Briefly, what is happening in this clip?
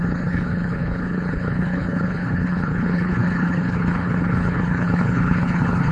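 Yanmar two-wheel hand tractor's single-cylinder diesel engine running steadily under load while it drives a rotary tiller through a wet paddy.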